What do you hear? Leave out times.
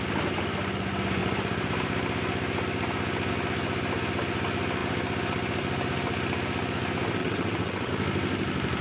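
Dong Hai 16 hp single-cylinder diesel engine being hand-cranked.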